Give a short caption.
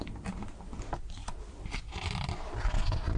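A page of a hardcover picture book being turned by hand.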